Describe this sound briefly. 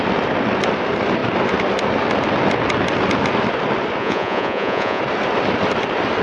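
Steady rushing noise of jet engines at an airport apron, with faint scattered ticks throughout.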